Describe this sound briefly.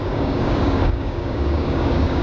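Steady low rumble of a moving car heard from inside the cabin: engine and road noise with a faint steady hum above it.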